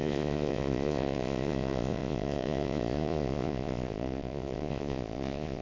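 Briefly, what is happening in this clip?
Stockholm metro C14 train running through a tunnel, heard from inside the car: a steady rumble of wheels on rails.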